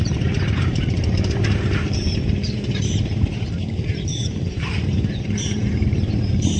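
Steady low drone of a motorboat engine running, with short high chirps here and there over it.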